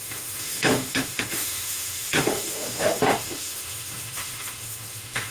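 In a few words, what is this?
sizzling butter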